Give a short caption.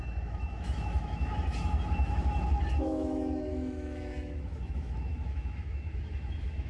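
Union Pacific freight locomotive's air horn sounding the grade-crossing signal, long, long, short, long, as a double-stack container train approaches and passes. Under and after the blasts the locomotives and rolling cars make a growing rumble.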